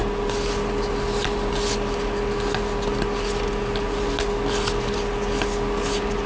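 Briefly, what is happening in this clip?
Magic.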